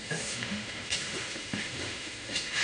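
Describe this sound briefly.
Wooden knocking and clatter as the headgate of a wooden goat milking stand is shut and latched.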